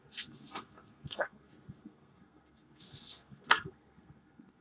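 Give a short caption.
Pages of a hardcover picture book being handled and turned: several short papery rustles and flicks with a few sharp clicks.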